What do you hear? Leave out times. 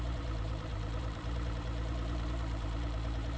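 2006 Mercury Optimax 225's two-stroke V6 outboard engine idling steadily, running after its vacuum fuel lift pump was rebuilt.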